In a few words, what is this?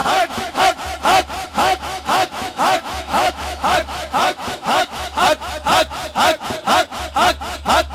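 chanting crowd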